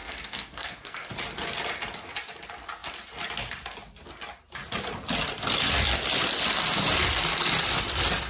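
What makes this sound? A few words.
piping bag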